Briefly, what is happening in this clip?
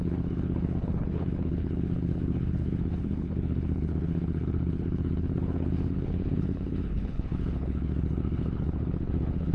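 Triumph Speed Twin 1200's parallel-twin engine running steadily while riding.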